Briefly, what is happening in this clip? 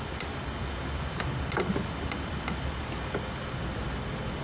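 Sharp cracks and taps from a table under the sitters' resting hands, about twenty of them at irregular intervals, some in quick clusters. In this table-tilting sitting they are the raps that the sitters attribute to the table itself.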